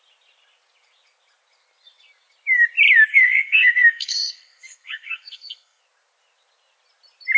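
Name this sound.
bird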